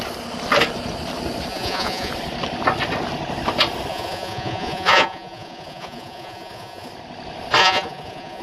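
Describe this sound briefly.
Kubota U35-4 mini excavator's diesel engine running with a steady hum while the boom and arm are worked hydraulically. Several sharp metal knocks come from the machine.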